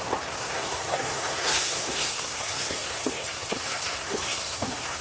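Thick chickpea masala gravy bubbling in a kadai, a steady sizzle broken by a few soft pops of bursting bubbles. There is a brief louder stretch about two seconds in as a wooden spatula stirs through it.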